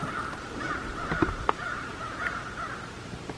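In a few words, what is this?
animal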